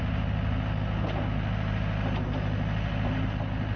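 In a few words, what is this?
excavator engine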